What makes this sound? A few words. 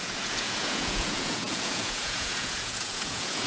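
wind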